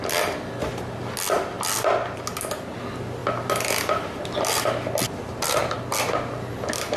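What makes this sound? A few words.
wrench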